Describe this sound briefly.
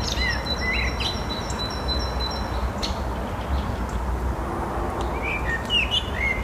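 Common blackbird singing.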